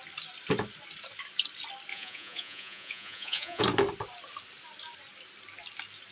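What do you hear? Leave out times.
Kitchen tap running onto wild mushrooms as they are rinsed by hand.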